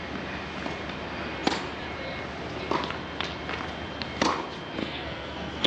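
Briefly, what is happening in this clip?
Tennis rally on an outdoor hard court: tennis balls struck by rackets and bouncing on the court, heard as sharp pops at irregular intervals over a steady background noise.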